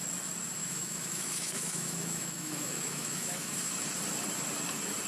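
Steady background hiss with a thin, constant high whine, and a brief crackle about a second in.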